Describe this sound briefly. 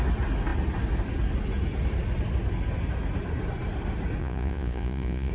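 Covered hopper cars of a manifest freight train rolling past: a steady rumble of steel wheels on the rails.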